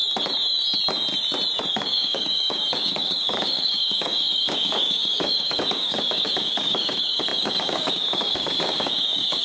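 Fireworks barrage going off: a dense run of crackles and pops under a continuous high whistling that keeps sliding down in pitch, from several whistling fireworks overlapping.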